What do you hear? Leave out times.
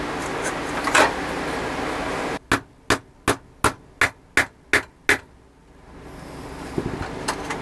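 Metal taps and knocks from assembling a pressed-steel Tonka toy forklift.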